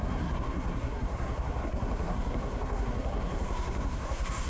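Motorcycle engine idling with a steady, even low throb.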